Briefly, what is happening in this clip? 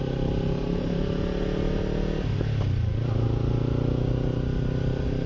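Kawasaki Ninja 250 parallel-twin engine running through a BEET NASSERT Evolution Type II titanium slip-on muffler while riding.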